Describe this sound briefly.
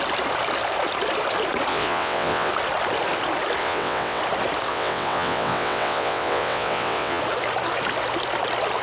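Creek water rushing steadily through a metal river sluice box and over its mats.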